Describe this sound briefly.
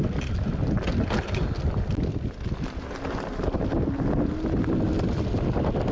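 Wind rushing over the microphone while riding a bike along a bumpy dirt track, with frequent knocks and rattles from the bike.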